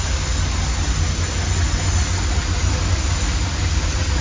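Alco diesel locomotive hauling a passenger train, its engine running with a steady low rumble.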